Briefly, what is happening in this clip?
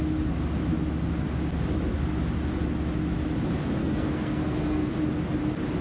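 Cabin noise inside a V/Line Vlocity diesel multiple unit under way: a steady low rumble and drone from the underfloor diesel engine and the running gear.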